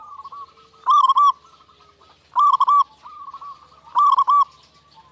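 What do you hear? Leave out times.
Zebra dove (local perkutut) singing.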